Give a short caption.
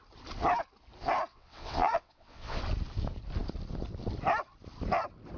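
A large black long-haired dog barking.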